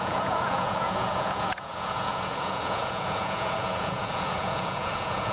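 Boeing 737 jet airliner's engines running as it rolls along the runway: a steady rumble of jet noise that dips briefly about two seconds in.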